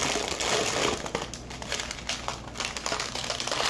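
Small clear plastic bags of diamond-painting rhinestones crinkling and rustling as they are handled. The crinkling is denser in the first second and a half, then comes in sparser crackles.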